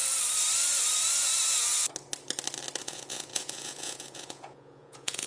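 A handheld power tool, most likely an angle grinder, runs steadily with a wavering whine for about two seconds, then stops. Then a MIG welding arc crackles and sizzles over a steady low hum from the welder. The arc breaks off briefly about a second before the end and strikes again.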